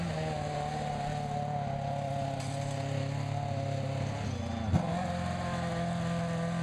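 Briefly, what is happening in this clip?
Renault Formula One car doing smoky donuts: the engine revs hard, its pitch wavering quickly up and down as the rear tyres spin.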